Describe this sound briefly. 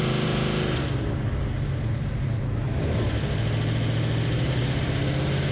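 Rebuilt, cammed 351 Cleveland V8 idling loudly while being checked with a timing light.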